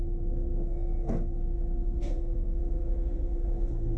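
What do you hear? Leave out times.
Solaris Urbino 18 articulated city bus on the move, heard from the driver's cab: a steady low rumble of engine and road with a steady whine over it. A few sharp knocks and rattles break in.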